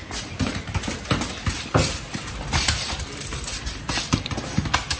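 A football being kicked and juggled during ball tricks: irregular short thumps of foot on ball, about two a second.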